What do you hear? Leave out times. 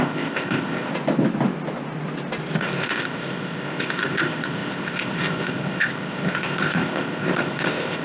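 Irregular clicks and light knocks of plastic-framed circuit boards and wires being handled and set down on a wooden desk.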